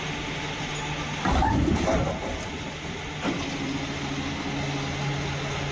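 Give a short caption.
Isuzu tilt tray tow truck's diesel engine running steadily while its winch pulls a rolled Toyota HiAce van back upright, with scattered knocks and creaks.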